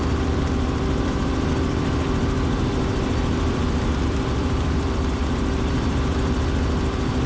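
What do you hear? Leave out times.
Helicopter in flight heard from inside the cabin: a loud, steady drone of engine and rotor with a deep low rumble and a constant hum.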